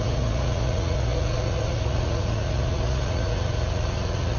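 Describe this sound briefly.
Truck-mount hot-water extraction carpet cleaner running steadily, its wand spraying and sucking water from the carpet as it is drawn along. The sound is a constant machine hum with a rushing hiss of suction.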